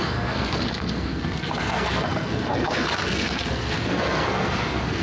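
A person wading through muddy water, with irregular splashes and sloshes from the legs moving through it, over steady wind buffeting on the microphone.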